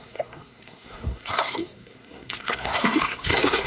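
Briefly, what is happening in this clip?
River water splashing and sloshing as a fish trap is worked into place in the shallows: two short splashes.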